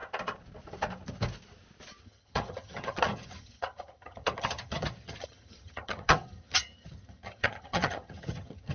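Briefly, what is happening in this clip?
Irregular metal clinks and knocks as a Caminus M stainless-steel tent stove is unpacked, its pipe sections and fittings handled against the stove body, amid rustling.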